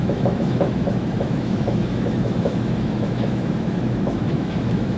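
Steady low room hum with faint, irregular light taps and strokes of a dry-erase marker writing on a whiteboard.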